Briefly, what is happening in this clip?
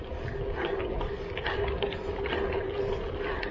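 Gravel bike rolling along a gravel road: tyres crunching over loose stones, with many small irregular clicks and rattles from the bike and a steady hum underneath.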